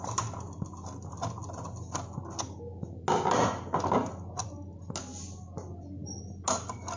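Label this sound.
keyboard parts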